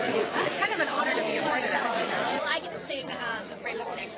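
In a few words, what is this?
crowd chatter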